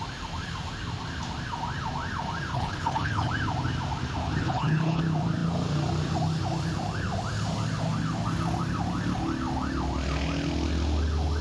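Ambulance siren on a fast yelp, its pitch sweeping up and down about three times a second, over the low, steady rumble of road traffic. The siren fades near the end.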